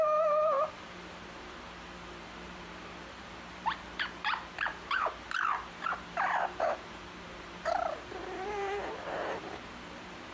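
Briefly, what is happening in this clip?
Blue-fronted Amazon parrot vocalizing.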